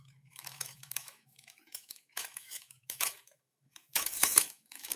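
Leg-lock clips of an Xbolt 3120 tripod being snapped open one after another with the legs handled: scattered sharp clicks, with a denser, louder clatter about four seconds in.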